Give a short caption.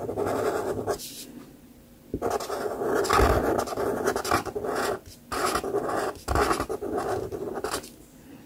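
Felt-tip marker writing cursive letters on paper.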